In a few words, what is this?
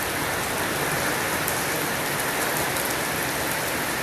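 rain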